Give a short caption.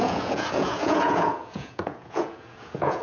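Steel trowel scraping and slapping wet cement-based floor patch (Ardex Feather Finish) across a particle-board subfloor in quick, irregular strokes, with a few longer drawn-out scrapes.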